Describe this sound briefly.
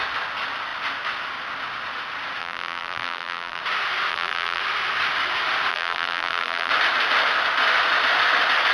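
Battery-powered Plarail toy trains running on blue plastic track: a steady whirr of small motors with rattling wheels on the plastic rails.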